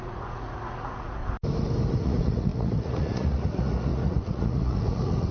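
Riding a 2005 Honda Transalp XL650 motorcycle: wind buffeting the microphone over the steady rumble of its V-twin engine. It cuts out for an instant about a second in and comes back louder.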